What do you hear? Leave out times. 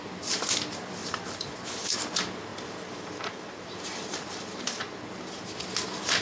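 Scattered small clicks, taps and rustles of things being handled, over faint room tone.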